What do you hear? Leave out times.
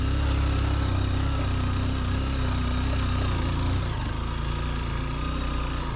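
Honda XR150L's single-cylinder four-stroke engine running at a steady pace under load as the bike climbs a loose, rutted dirt track.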